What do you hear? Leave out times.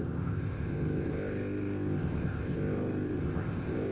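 Snowmobile engine running while the sled is ridden, its pitch rising and falling again and again as the throttle is worked.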